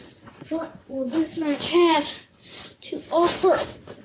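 A child's voice speaking in two short bursts, the words mostly unclear.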